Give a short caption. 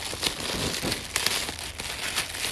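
Cardboard shipping box being pulled open by hand, with scattered clicks and cracks of the flaps and tape.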